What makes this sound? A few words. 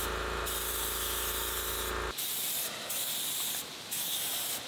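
spray gun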